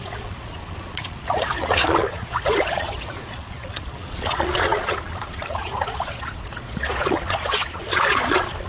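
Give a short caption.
Footsteps wading through shallow creek water.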